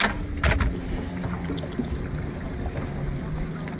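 Two sharp knocks within the first second, over a low steady hum aboard a fishing boat.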